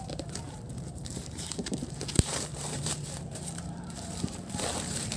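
Plastic and paper wrapping of a triangular firecracker crinkling and tearing as it is peeled off by hand, in irregular crackly rustles with one sharp tap about two and a half seconds in.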